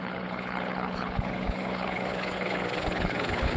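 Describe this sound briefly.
Mi-24 attack helicopter with twin turboshaft engines flying in and closing overhead, its rotor and engine noise growing steadily louder with a steady whine.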